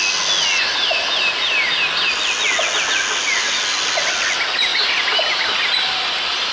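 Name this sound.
metal file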